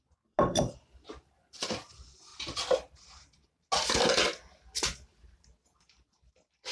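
Plant pot and potting soil being handled while spring onions are pulled out for repotting. A handful of short scrapes, rustles and knocks, the longest about half a second, around four seconds in.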